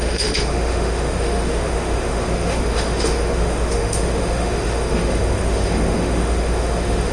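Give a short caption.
Steady low hum and noise of a garage, with a handful of short, light metallic clinks as engine parts and tools are handled during assembly.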